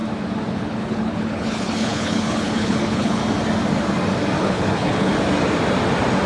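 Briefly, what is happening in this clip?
Electric goods locomotive moving slowly up to a passenger coach to couple on.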